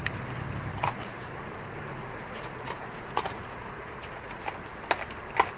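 Blue Bay Shepherd licking and smacking its chops after eating raw fish: scattered soft wet clicks and smacks, a few seconds apart. A low background rumble fades out about a second in.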